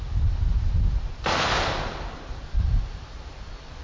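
A single sharp crash about one and a half seconds in, which fades over under a second. Low dull thumps sound before and after it.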